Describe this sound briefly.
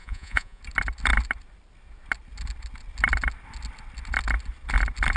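Cyclocross bike rattling and clattering over rough, rocky trail at speed, with a steady rumble of wind on the microphone. The clatter comes in dense clusters.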